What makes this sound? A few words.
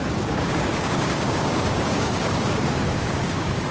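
waves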